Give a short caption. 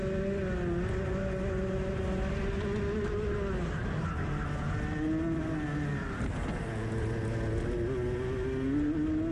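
A racing kart's high-revving two-stroke engine under hard use through a lap, its whine climbing along the straights and falling as it slows for corners.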